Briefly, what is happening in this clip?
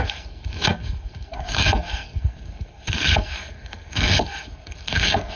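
A large kitchen knife chopping through an onion on a wooden cutting board.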